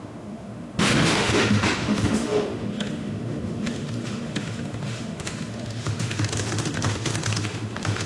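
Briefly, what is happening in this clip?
Typing on a computer keyboard.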